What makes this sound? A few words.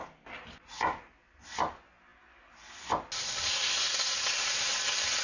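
chopping and frying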